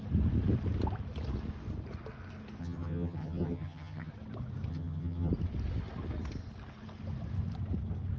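Wind buffeting the microphone and water lapping at a small boat's hull, making a low, uneven rumble.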